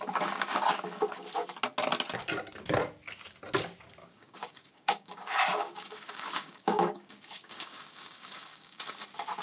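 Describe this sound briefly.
Unpacking noises: a cardboard box and plastic bag wrapping rustling and crinkling, with scattered clicks and knocks as parts are set down on a table.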